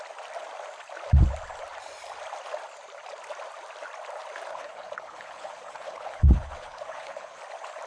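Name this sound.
stream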